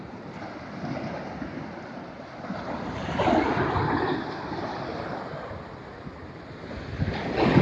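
Sea surf washing up onto a sandy beach, with waves breaking in swells. A wave swells up about three seconds in, and the surf grows loudest near the end.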